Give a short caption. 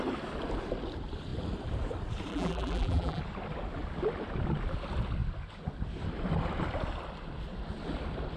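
Small waves washing up on a sandy beach, with wind buffeting the microphone in irregular low thumps.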